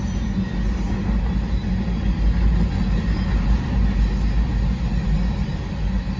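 Empty covered hopper cars of a freight grain train rolling past close by: a steady, loud rumble of steel wheels on the rails.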